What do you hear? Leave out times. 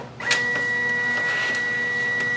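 Brother MFC-J1010DW's automatic document feeder scanning three pages one after another.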